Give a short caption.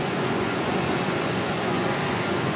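Loud, steady machinery noise inside an industrial plant: an even rushing sound with a few faint, steady hums mixed in, unchanging throughout.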